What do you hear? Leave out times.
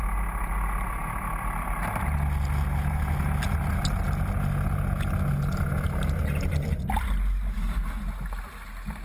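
Lobster boat's engine running with a steady low hum and water noise.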